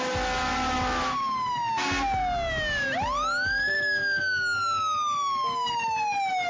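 Emergency vehicle siren wailing: its pitch falls slowly, then about two and a half seconds in it winds up quickly and falls slowly again.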